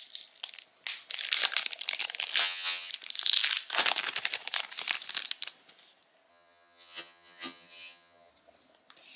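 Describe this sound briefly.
A Disney Lorcana booster pack wrapper crinkling and being torn open.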